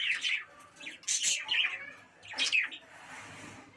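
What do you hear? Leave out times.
Budgerigars chattering and chirping in quick, high-pitched bursts, with a few short lulls between them.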